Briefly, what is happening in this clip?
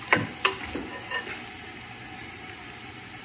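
Oil and pancake batter sizzling faintly in hot frying pans.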